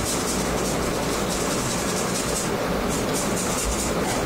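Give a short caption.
Paintbrush scrubbing paint onto a painting surface in repeated short strokes, a dry scratching rub.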